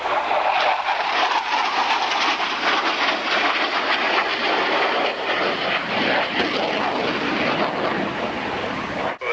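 A CF-101 Voodoo's twin J57 turbojets making loud, crackling jet noise as the fighter banks through a low pass. The noise swells just after the start, holds steady, and cuts off suddenly for a moment near the end.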